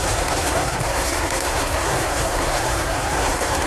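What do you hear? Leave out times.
Steady blizzard wind ambience, an even rushing noise, with a faint crackle of a log fire now and then.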